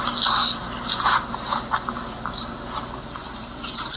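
Handling noise of a recordable picture book: a short rustle as a page is turned, then scattered small clicks and scrapes.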